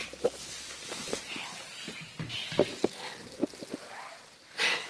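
Soft handling sounds: a fleece blanket rustling and scattered light taps and knocks on a wooden floor, the sharpest about two and a half seconds in, with a short breathy rush about four and a half seconds in.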